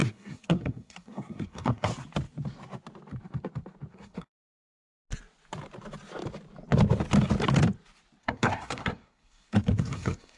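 Hard plastic covers in a Volvo V70's engine bay being unclipped and lifted off to reach the battery: a run of clicks, knocks and clunks, with a short break near the middle and the loudest clatter about six and a half seconds in.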